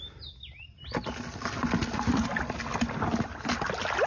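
Splashing and slapping in shallow muddy water, with many sharp wet smacks, starting about a second in after a few high chirps.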